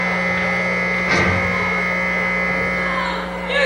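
Steady electrical hum and buzz from the stage's amplified sound system, with one soft thump about a second in. A voice starts near the end.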